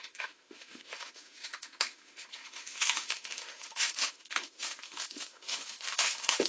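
Brown paper wrapping and tape crinkling and tearing as a small parcel is unwrapped by hand, in irregular crackles that grow busier about halfway through. Near the end a plastic bag crinkles as it is opened.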